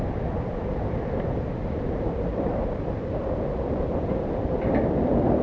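Wind buffeting the microphone, a steady rushing rumble.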